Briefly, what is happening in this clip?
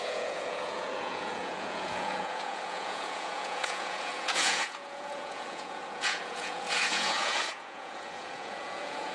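Excavator-mounted rotary mulching head spinning with a steady machine whine and chewing down a standing tree trunk, with repeated short, loud bursts of grinding and chipping as the teeth bite into the wood.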